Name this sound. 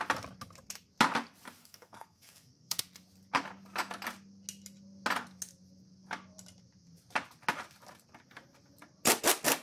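power tool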